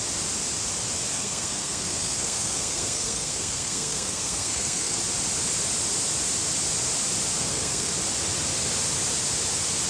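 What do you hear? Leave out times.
Waterfall in flood, a torrent of water pouring and crashing with a loud, steady, hissing rush.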